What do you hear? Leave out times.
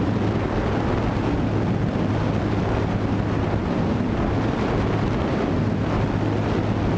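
Wind rushing over the microphone of an FPV plane's onboard camera in flight.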